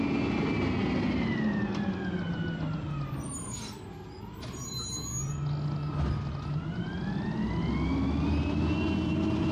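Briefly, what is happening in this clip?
Peterbilt 320 garbage truck with an Amrep automated side-loader body, its engine revving up and down over and over while the hydraulic arm lifts and dumps curbside carts.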